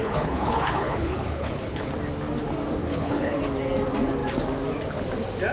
Katasekaigan, Fujisawa-shi, Kanagawa-ken, Japonia - Enoshima station
A sunny sunday next to the Enoshima train station, a beloved weekend refuge for all of Tokyo.
Fujisawa-shi, Kanagawa-ken, Japan, 15 March 2015, 13:01